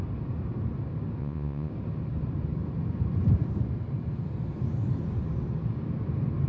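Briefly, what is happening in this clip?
Steady low rumble of engine and tyre noise heard inside a moving car at highway speed, with a few brief knocks.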